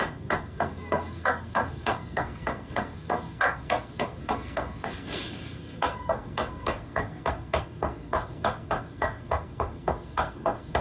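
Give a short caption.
Tok sen treatment: a wooden mallet knocking on a wooden wedge held against the body through a towel. The knocks start sparsely.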